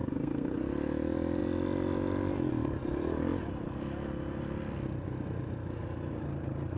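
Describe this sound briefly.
Honda CRF230 dirt bike's single-cylinder four-stroke engine running at low, steady throttle.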